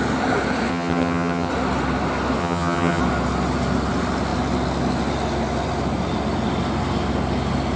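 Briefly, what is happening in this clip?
Highway traffic.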